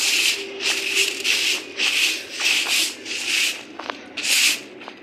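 Broom sweeping a grain-strewn concrete floor, a series of swishing strokes roughly one a second.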